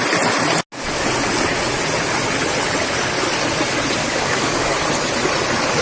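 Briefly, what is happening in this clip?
Shallow rocky stream running over stones, a steady even rush of water.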